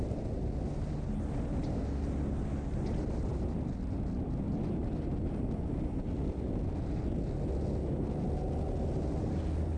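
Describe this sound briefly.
Wind rushing over the microphone of a camera on a Yamaha sport motorcycle riding at steady road speed, with the bike's engine running underneath. The rumble is loud and unbroken, with no clear change in speed.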